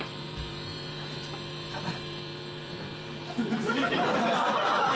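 A steady electrical hum from the stage sound system in a hushed room; about three and a half seconds in, the audience begins to chatter, growing louder toward the end.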